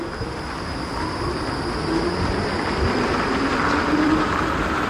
Sound effects > Vehicles
Tram sound
rain, Pro, city, 15, Tram, mics, light, iPhone